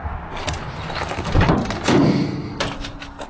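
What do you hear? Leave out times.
Van door and scrap metal clattering as the back of a van is opened and loaded.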